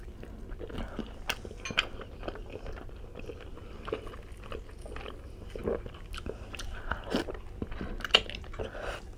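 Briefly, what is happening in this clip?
Chewing and biting into a sauce-dipped rotisserie chicken drumstick, with irregular wet clicks and smacks of the mouth throughout.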